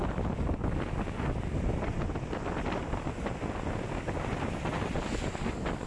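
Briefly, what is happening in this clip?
Wind buffeting the microphone over the steady wash of breaking sea waves.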